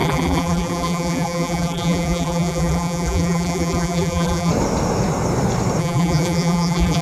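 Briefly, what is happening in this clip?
Night outdoor ambience: a steady hiss with faint high-pitched insect chirping.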